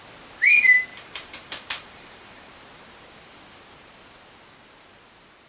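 Two short whistled calls about a second apart, each a quick high note that rises and then steps down a little, used to call a pet flying squirrel. A few light clicks follow, then only faint room hiss.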